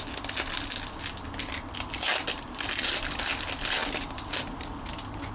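Foil trading-card pack wrapper being torn open and crinkled by hand: a run of small crackles, with the loudest tears a little over two seconds in and again about four seconds in.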